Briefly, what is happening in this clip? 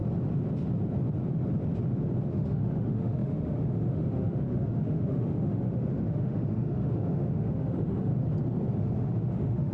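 Steady cabin roar of an Airbus A330-300 in flight, engine and airflow noise heard from a passenger seat, with most of the sound low and even.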